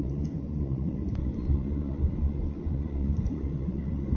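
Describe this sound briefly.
Steady low rumble of a jet airliner's cabin in flight: engine and airflow noise heard from a window seat over the wing, with a faint thin high tone above it.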